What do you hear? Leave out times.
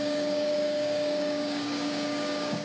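Machinery running steadily: a constant whine with a few steady overtones over an even mechanical hum.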